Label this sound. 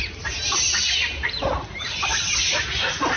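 monkey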